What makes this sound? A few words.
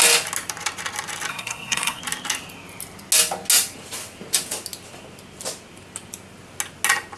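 hand tools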